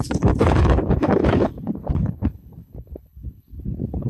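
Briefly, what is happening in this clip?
Wind buffeting a phone's microphone in gusts.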